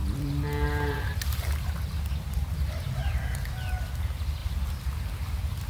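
A cow moos once, a single call of about a second, over a steady low rumble.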